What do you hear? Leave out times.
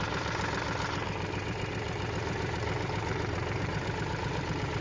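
Farm tractor's diesel engine running steadily as the tractor is driven, with a rapid, even firing beat and a low hum.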